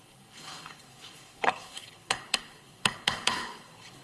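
About six sharp knocks and taps on a wooden dissecting board as pins are pressed into it to fix a fish's gill covers in place, the first about one and a half seconds in and the rest close together.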